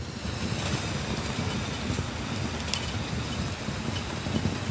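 Wood fire burning in a small folding box stove under a pot of boiling water: a steady rushing, rumbling burn with a few sharp crackles, the clearest about three seconds in.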